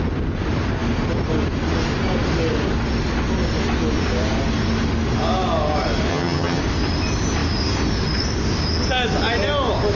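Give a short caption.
Cars of a Norfolk Southern mixed freight train (gondolas, a tank car, boxcars) rolling past, with the steady, continuous noise of wheels running on the rails.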